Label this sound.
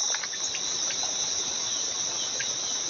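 insect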